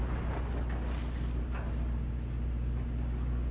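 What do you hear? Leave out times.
A boat's engine drones steadily under wind and the sound of the sea, with a few brief knocks scattered through.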